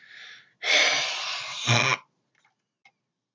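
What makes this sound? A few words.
breath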